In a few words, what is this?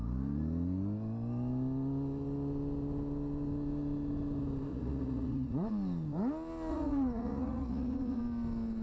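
motorcycle engine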